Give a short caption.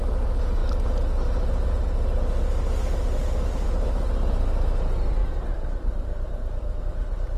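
Harley-Davidson Ultra Limited's V-twin engine running steadily as the motorcycle rides at low speed, over a heavy low rumble of wind and road noise.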